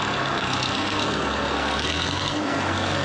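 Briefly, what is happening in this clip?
Tractor diesel engine of a tractor-mounted loader running under load, its speed stepping up and down a few times as the snow-filled bucket is driven and lifted.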